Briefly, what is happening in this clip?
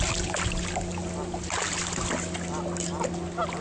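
Honking calls like geese, coming in repeated raspy bursts over a steady low hum.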